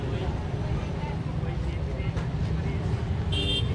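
Outdoor crowd background: scattered voices over a steady low rumble. A short high-pitched tone sounds near the end.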